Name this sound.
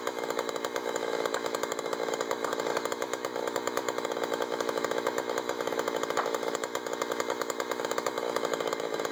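chainsaw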